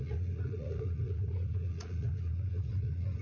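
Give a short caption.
Aircraft cabin noise during the climb after takeoff: a loud, steady low drone of the engines and airflow.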